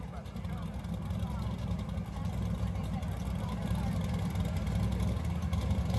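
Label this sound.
car engine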